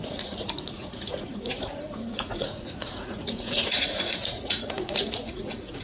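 Eating by hand: small wet clicks and smacks from fingers mixing rice and picking at fish on plates, and from chewing, with a few sharper clicks about three and a half seconds in.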